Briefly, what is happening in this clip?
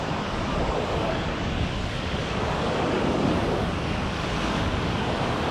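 Whitewater of a class IV river rapid rushing and crashing around a raft at about 9000 cfs.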